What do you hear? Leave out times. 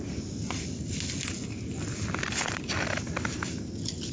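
Steady low wind rumble on the microphone, with scattered soft crunches and clicks from snow underfoot and a plastic bottle being handled.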